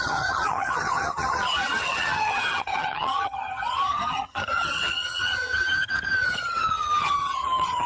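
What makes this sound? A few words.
siren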